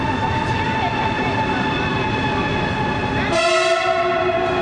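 CRH380BG high-speed train heard from inside the carriage: steady running noise with steady high whining tones. About three and a half seconds in, a horn-like tone of several pitches together sounds for about a second and a half.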